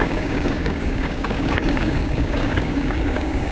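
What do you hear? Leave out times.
Mountain bike riding down a trail: continuous rolling and rattling noise with scattered short knocks.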